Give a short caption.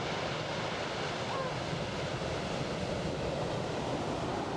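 Steady rush of ocean surf breaking on the beach, mixed with wind buffeting the microphone.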